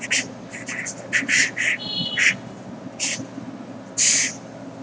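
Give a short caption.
Pen nib scratching on paper in short, faint, irregular strokes as words are written and boxed.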